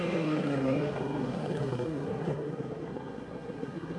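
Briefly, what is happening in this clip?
Supercharged 2019 Ford Mustang GT's 5.0 V8 idling through its stock exhaust.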